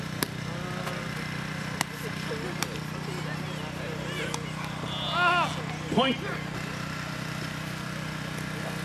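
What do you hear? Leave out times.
A footbag kicked back and forth in a net rally.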